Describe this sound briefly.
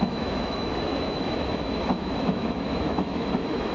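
Passenger train pulling out of a station: a steady rumble of wheels on rails with a thin, high, steady whine over it, and a few clicks from the wheels later on.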